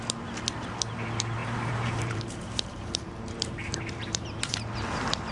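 Sharp tongue clicks made with the mouth for echolocation (flash sonar), about three a second, over a low steady hum.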